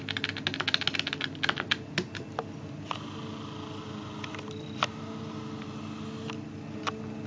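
Keys of a Casio fx-300MS scientific calculator pressed in a rapid run for about three seconds, entering a long string of nines, then a few single key presses spaced out.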